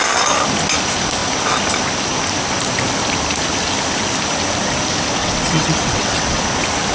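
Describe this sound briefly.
Steady sizzling of oil frying in a pan.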